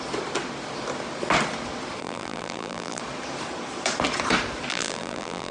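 A spoon working crinkle cookie dough in a stainless steel mixing bowl, knocking against the bowl: one sharp knock about a second in and four more in quick succession near the end.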